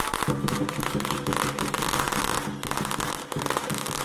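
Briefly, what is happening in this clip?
A long string of firecrackers going off in a rapid, continuous crackle of small bangs.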